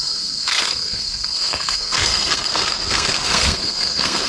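Cicadas buzzing in a steady high drone, with a person's footsteps sounding a few times over it.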